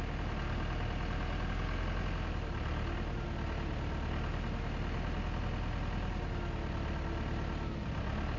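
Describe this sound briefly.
Heavy equipment diesel engine running steadily, with hydraulic whine rising and falling in pitch as the machine works.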